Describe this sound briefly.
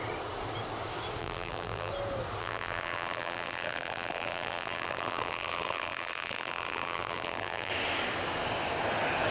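Boeing 737-800 jet passing close by.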